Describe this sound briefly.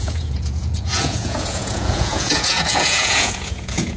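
Steel shovel scraping along a dump trailer's metal bed and throwing gravel out, in repeated scrapes and rattles of loose stone over a steady low hum.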